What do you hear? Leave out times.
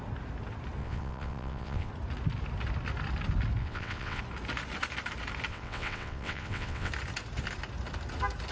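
Plastic shopping cart rolling over asphalt.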